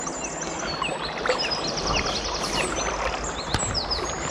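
Steady rush of river water with small birds singing and chirping over it, including quick runs of high, evenly spaced notes. A single short click about three and a half seconds in.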